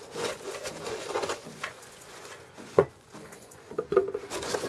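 Unboxing handling: a heavy car-audio midrange speaker is lifted out of its styrofoam packing insert in a cardboard box, with scattered scrapes and rustles of foam and cardboard and one sharp knock about three seconds in.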